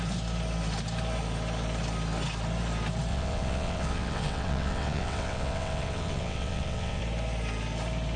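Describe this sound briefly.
Compact diesel tractor's engine running steadily at a fixed throttle while its front loader and stump bucket dig into rocky soil.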